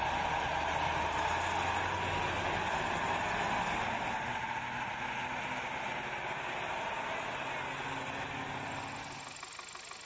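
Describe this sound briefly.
Ural 6×6 military cargo truck's engine running loud and steady as the truck drives on a dirt road.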